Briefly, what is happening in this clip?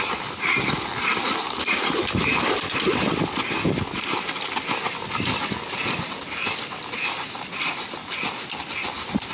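Hoofbeats of an American Quarter Horse gelding ridden across arena sand, a steady rhythm of footfalls.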